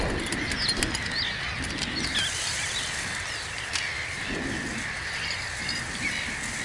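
Gull colony calling: a steady background of many distant gull calls, with fainter individual calls now and then.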